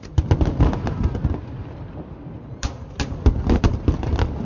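Fireworks display: aerial shells bursting in rapid volleys of sharp bangs and crackles. A dense run of bangs in the first second and a half gives way to a lull of about a second, then another dense volley follows.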